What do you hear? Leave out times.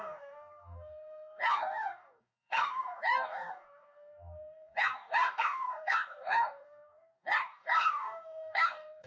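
A small dog howling in a run of short howls, each starting with a sharp yelp and settling into a held note.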